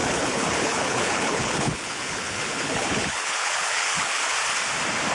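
Steady rush of water at a river dam, with wind buffeting the microphone that dies away about two and three seconds in.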